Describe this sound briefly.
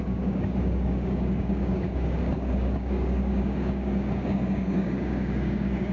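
CC201 diesel-electric locomotive running loud and steady, with a deep engine hum, as its train moves on the rails.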